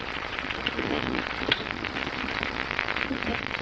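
Computer keyboard keys being typed in a quick, uneven run of clicks as a long credit card number is keyed in, over a steady hiss.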